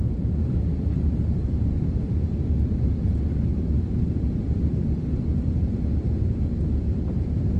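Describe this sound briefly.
Steady cabin noise of an aircraft climbing after takeoff: engine and rushing airflow heard from inside the cabin.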